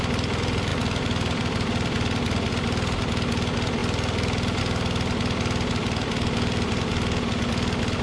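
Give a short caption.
Toro push mower's Kohler XT675 single-cylinder engine running just after a cold start. It is not yet running well because its automatic choke flap is slow to open.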